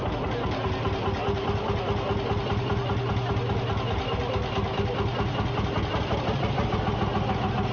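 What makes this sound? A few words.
tractor engine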